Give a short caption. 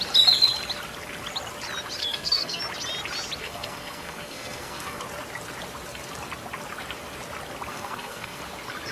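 Water trickling and splashing down a tiered stone fountain, with small birds chirping in short, high, rapid trills several times.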